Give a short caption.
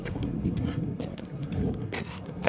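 A miniature schnauzer's paws and claws clicking irregularly on stone paving as it trots, heard close up.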